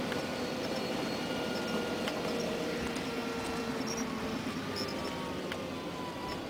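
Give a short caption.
Cabin sound of a 1994 Scania CN113CLL city bus under way, its diesel engine and drivetrain running with a steady whine.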